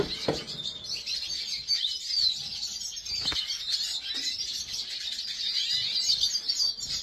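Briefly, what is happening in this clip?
Caged European goldfinches chirping and twittering without a break, several birds at once.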